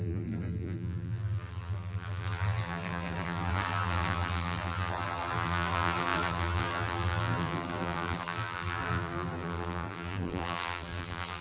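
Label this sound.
pickup truck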